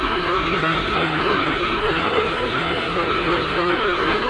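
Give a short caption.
125 cc two-stroke kart engine running loud and close. Its pitch falls as the kart slows.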